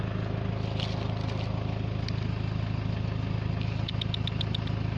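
Steady low engine-like hum, as of a motor idling, with a quick run of about seven short high chirps about four seconds in.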